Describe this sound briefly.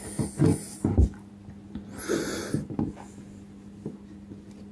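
Small plastic clicks and taps from hands and a pointed tool working the odometer mechanism of a Citroën AX Jaeger mechanical speedometer.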